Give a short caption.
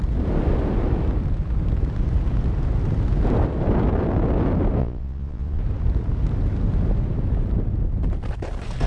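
Wind rushing and buffeting over the camera microphone of a parachutist under canopy.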